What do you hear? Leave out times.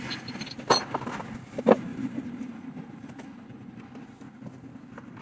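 White steel tubes and a perforated metal mesh panel of a flat-pack furniture frame clattering as they are handled and fitted together.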